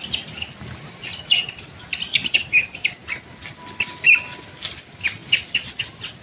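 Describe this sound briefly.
Monkeys making many short, high-pitched squeaks and chirps in quick, irregular succession.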